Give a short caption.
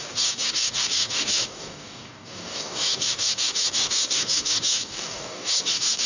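Hand-sanding a turned elm egg with a non-woven abrasive pad.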